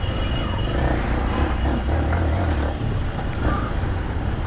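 Yamaha MT-15's 155 cc single-cylinder engine running steadily as the motorcycle rides at low speed through traffic, mixed with a low rumble of wind and road noise.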